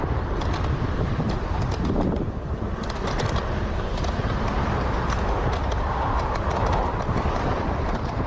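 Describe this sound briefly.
Kaabo Wolf Warrior electric scooter under way on off-road tyres.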